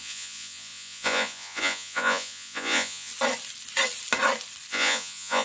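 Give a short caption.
Sliced ginger sizzling in hot oil in a frying pan while a metal spatula stirs it, scraping against the pan.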